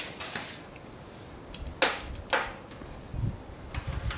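Assembly handling noise: light scraping and clicking, with two sharp knocks about half a second apart in the middle, as bolts are worked through the hard-shell seat and its mounting on the bicycle frame.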